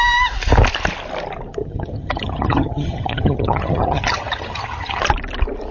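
A short whoop, then a loud splash about half a second in as an action camera goes under the water of a waterfall pool. After that comes muffled underwater gurgling and bubbling, with scattered small clicks.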